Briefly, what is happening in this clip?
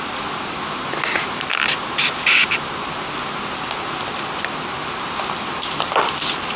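Champagne cork being batted and skittering across a hard wooden floor by a kitten, with the kitten's paws scrabbling.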